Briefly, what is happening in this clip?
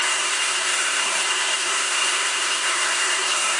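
Proxxon MF 70 mini milling machine's spindle running steadily while a small end mill cuts aluminium, a continuous whine over the hiss of the cut.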